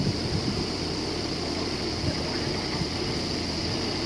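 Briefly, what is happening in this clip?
Mini excavator's engine running as the operator works the boom and bucket.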